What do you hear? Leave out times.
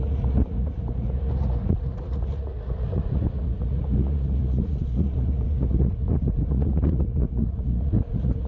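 Wind buffeting the microphone with a heavy, steady rumble while riding a Onewheel electric board, with frequent short knocks and a faint steady hum from the board's hub motor underneath.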